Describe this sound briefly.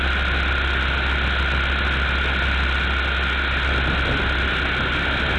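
Multiplex Funcopter RC helicopter's electric motor and rotor in flight, heard from a camera mounted on the craft: a loud, steady high whine with rotor noise and no change in pitch.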